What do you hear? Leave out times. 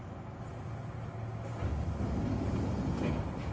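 Kintetsu 6020 series electric train running on the line, heard from behind the driver's cab: a steady rumble of motors and wheels on rail.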